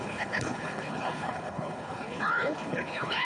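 Distant shouted calls from players and spectators across a soccer field, two short high calls near the middle and toward the end, over a low murmur of voices. A single sharp knock comes less than a second in.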